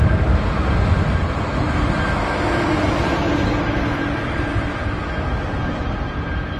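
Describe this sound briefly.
Boeing 777's twin GE90 turbofans at takeoff thrust during the takeoff roll and climb-out: a loud, steady rushing rumble with a thin high fan whine on top, slowly fading as the jet lifts away.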